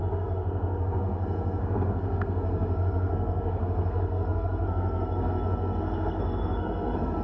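Indian Railways WDG-4 diesel locomotive's 16-cylinder EMD two-stroke engine running as it hauls a tank-wagon freight train past. A deep, steady engine drone that grows a little louder as the locomotive nears, about halfway through.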